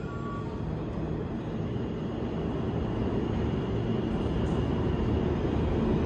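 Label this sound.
subway train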